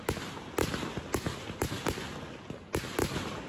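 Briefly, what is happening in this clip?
Fireworks finale barrage.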